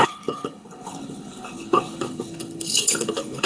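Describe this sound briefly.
Gravel and small stones tapping and clinking against glassware as they are tipped into a pint glass of water.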